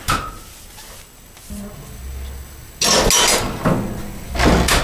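Metal doors and latches of a wood-burning cookstove being worked: a sharp latch click just after the start, then a loud clattering scrape about three seconds in as a stove door is swung open, and another clank near the end.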